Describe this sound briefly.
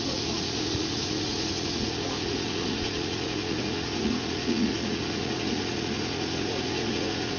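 Old Mamod toy steam engine running steadily under steam, driving a Meccano model threshing machine: a continuous mechanical whirr with a steady hiss.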